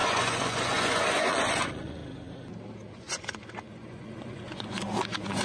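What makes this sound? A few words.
car tyre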